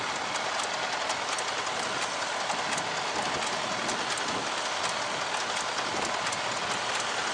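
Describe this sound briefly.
Yanmar half-track tractor's diesel engine running steadily under way, with frequent clicking over the top, as it pulls a soil fumigant injector across the field.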